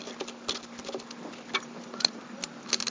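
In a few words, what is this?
handling parts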